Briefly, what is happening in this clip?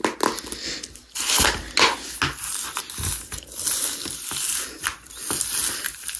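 Crunchy textured slime being pulled from its tub and stretched by hand, crackling and popping in irregular bursts, with a few louder snaps.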